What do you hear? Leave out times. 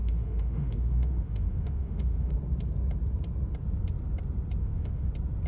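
Low, steady rumble of engine and road noise heard inside a moving car's cabin in slow, heavy traffic.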